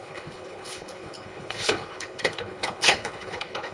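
A hand screwdriver drives screws back into a Xerox 700 copier's transfer unit. It is quiet at first, then from about halfway comes a run of sharp metal clicks and scraping.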